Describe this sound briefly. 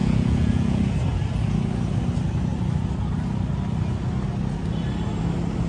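Street traffic passing close.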